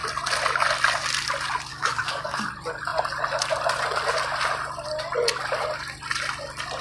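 Shallow water trickling and splashing as a fishing net is dragged across a wet tarpaulin pond bottom, with scattered small sharp splashes and clicks.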